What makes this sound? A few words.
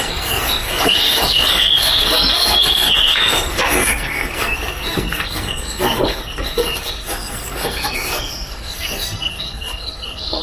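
birds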